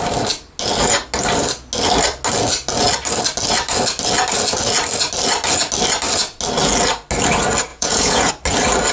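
Steel kitchen knife being sharpened on a round sharpening stone: the blade rasps across the stone in quick, even strokes, about two a second.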